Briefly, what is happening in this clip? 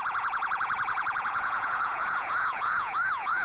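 Police motorcycle sirens, loud and overlapping.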